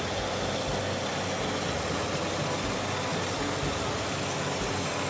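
Heavy semi-tractor dump truck's diesel engine running steadily.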